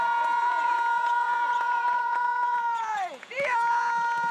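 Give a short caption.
Indoor basketball game sounds: a ball bouncing, sneakers squeaking on the hardwood court and players and spectators calling out.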